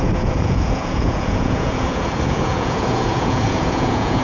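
Train approaching along the tracks, heard as a steady rumble and hiss that fills out slightly in the second half, with wind buffeting the microphone.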